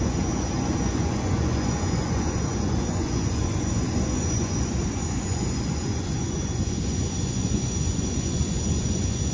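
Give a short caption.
Steady jet aircraft noise on an airport apron: a continuous rumble with faint high whining tones over it.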